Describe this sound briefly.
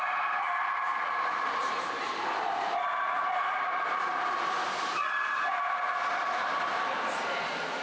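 A dog whining.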